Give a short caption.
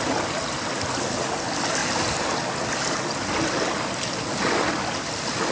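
Wind blowing across the camera microphone: a steady rush with a few low buffeting gusts.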